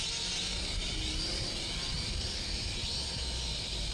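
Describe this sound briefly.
Small toy quadcopter (the Sharper Image 2-in-1 car drone) flying at a distance: a high buzz from its propellers that swells and fades, over a low rumble.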